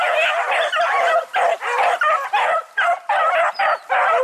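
A pack of beagles baying in full cry on the track of a cottontail rabbit, many voices overlapping in a continuous chorus with brief breaks.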